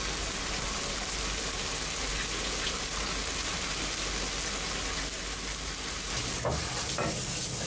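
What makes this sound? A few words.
frying food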